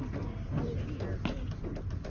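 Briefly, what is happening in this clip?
Outdoor ballfield background of faint, distant voices.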